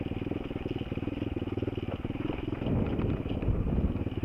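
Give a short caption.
Enduro motorcycle engine running under load on a rough dirt trail.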